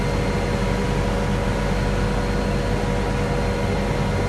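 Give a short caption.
Helicopter in steady cruise, heard from inside the cabin: a loud, unchanging drone from the engine and rotors, with several steady whining tones over it.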